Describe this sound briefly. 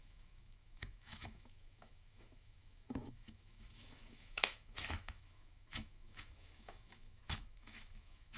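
Thick slime being pressed and kneaded flat by hand on a table, giving irregular sticky crackles and pops as it pulls off the fingers and air pockets in it burst.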